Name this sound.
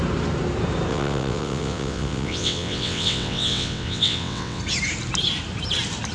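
animal chirps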